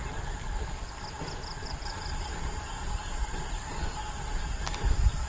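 Steady insect buzzing over a low rumble, with a short run of rapid high chirps about half a second in and a single sharp click near the end.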